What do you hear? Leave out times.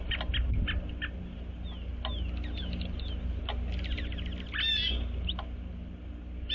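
Wild songbirds calling at a winter feeder.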